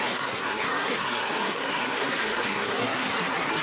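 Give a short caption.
A field of NASCAR Whelen Modified race cars' V8 engines running together as they circle the track, a steady, loud blend of engine tones.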